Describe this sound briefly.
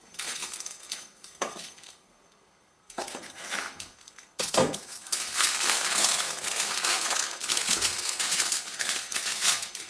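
Baking paper crinkling and rustling on a metal baking tray as strands of soft, nut-filled yeast dough are lifted and twisted together.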